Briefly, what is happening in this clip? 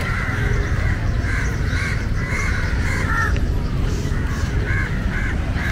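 Birds calling continuously: a dense chatter of short, rapid, overlapping calls, with a few thin higher whistles, over a steady low rumble.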